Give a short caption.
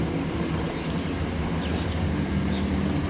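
Electric bow-mount trolling motor running with a steady low hum, with faint short chirps above it.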